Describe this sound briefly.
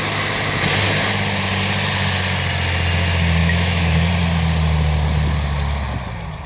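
John Deere 8520 tractor's six-cylinder diesel running steadily under load while pulling a five-furrow reversible plough through the soil.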